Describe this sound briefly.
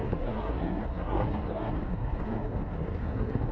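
Wind rushing over the camera's microphone from the airflow of a tandem paraglider in flight.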